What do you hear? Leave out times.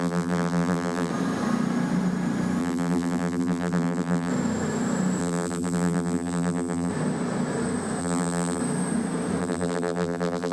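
Class 221 Voyager diesel-electric unit's underfloor Cummins diesel engines running as the train moves along the platform.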